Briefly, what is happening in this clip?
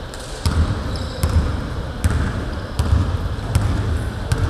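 A basketball being dribbled on a hardwood gym floor.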